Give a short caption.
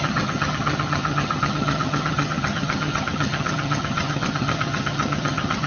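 Single-cylinder diesel engine of a two-wheel hand tractor running steadily with a rapid chugging beat while it pulls through a flooded rice paddy, slowly growing fainter, with a few faint clanks.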